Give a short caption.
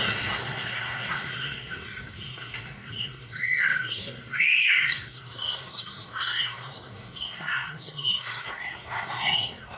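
Steady high-pitched insect drone.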